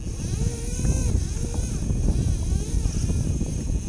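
Wind buffeting a camera microphone over choppy sea, a heavy low rumble, with a steady high-pitched whine above it.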